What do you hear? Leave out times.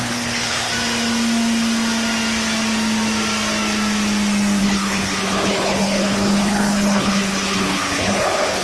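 Alfa Romeo 33 16v race engine, a 1.7-litre flat-four on Jenvey individual throttle bodies, running loud at high, held revs under load on a rolling-road dyno. The pitch sags slowly, rises and falls again, with a few brief dips.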